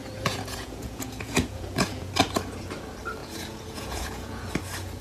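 Stack of baseball cards being flipped through by hand: a string of faint, irregular flicks and slides of card stock against card stock.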